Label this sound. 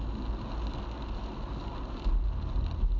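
car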